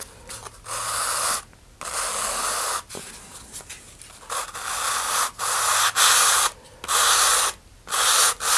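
Sanding block rubbed back and forth along the edge of a sealed balsa-wood fin to flatten it: strokes of sandpaper on wood with short pauses between, roughly a second each at first, then a quicker run of short strokes near the end.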